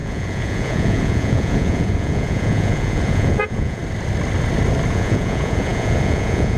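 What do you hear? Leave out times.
1985 Honda CBX 750P's air-cooled inline-four running steadily under way, heard through heavy wind and road noise. The sound dips briefly a few times in the latter part.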